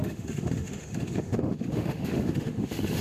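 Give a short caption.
Mountain bike rolling fast over a rough, rutted dirt track: a dense low rumble with a steady run of small rattles and knocks from the frame, with wind buffeting the microphone.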